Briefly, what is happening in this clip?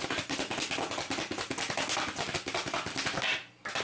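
A deck of tarot cards being shuffled by hand.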